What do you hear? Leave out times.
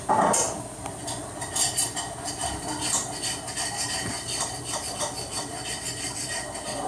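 Beyblade spinning top whirring and rattling against the plastic stadium floor, a steady clattering hum.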